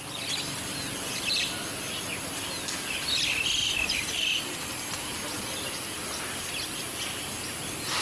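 Outdoor ambience of birds chirping in short bursts, the loudest cluster about three and a half to four and a half seconds in, over a steady high insect drone.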